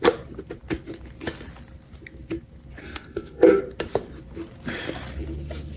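Light plastic clicks and taps as a snap-on handle is worked onto a nut milk machine's plastic cup, with one sharp click a little over halfway through. A faint low hum comes in about four and a half seconds in.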